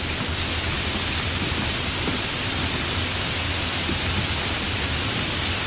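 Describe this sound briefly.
Steady rain falling, an even hiss.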